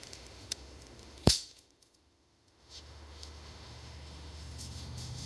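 A single sharp, loud bang about one and a half seconds in, then a low rumble that slowly builds toward the end.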